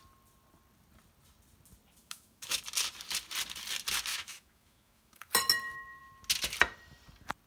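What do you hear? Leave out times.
Aluminium foil crinkling in several bursts as charred roasted red peppers are lifted off a foil-lined baking tray into a glass bowl.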